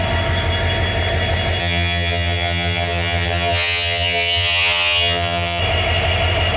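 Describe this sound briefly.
Indian Railways diesel locomotive engine running with a steady, loud drone.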